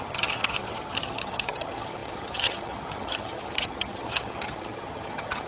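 Fine-tipped drawing tool scratching on a drawing surface as it traces lines: irregular short scratches and taps, some louder than others, over a faint steady background hiss.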